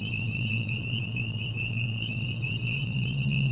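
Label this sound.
animal chorus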